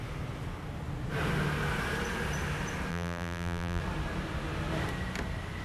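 Street traffic noise: a steady road rumble and hiss that grows louder about a second in and stays up.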